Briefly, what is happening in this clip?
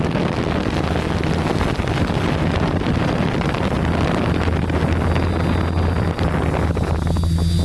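A quadcopter's brushless motors and propellers running steadily.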